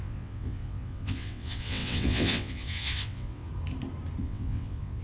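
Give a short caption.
Diamond-painting materials being handled: crinkling and rustling of thin plastic, with small clicks and rattles of resin drills and plastic containers. It comes in irregular bursts.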